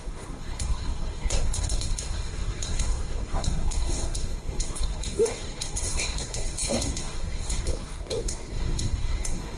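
Light, irregular clicking of a computer mouse and keyboard, several sharp clicks a second at uneven spacing, over a faint low hum.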